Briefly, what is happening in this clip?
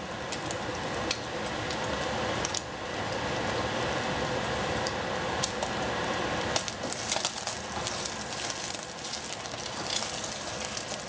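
Egg and tomato frying in oil in a pan, sizzling steadily, with a utensil clicking and scraping against the pan as it is stirred.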